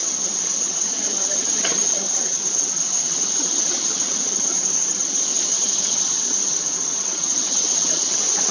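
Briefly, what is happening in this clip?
Rainforest insects calling in one continuous, steady, high-pitched drone.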